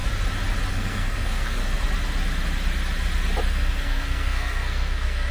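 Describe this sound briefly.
Road traffic: a motor vehicle's engine running with a steady low rumble.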